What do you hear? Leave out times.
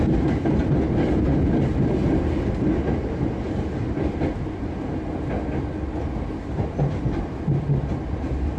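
Hankyu 7000 series electric train with IGBT field-chopper control, heard from inside the car. A whine climbs steadily in pitch as the train picks up speed.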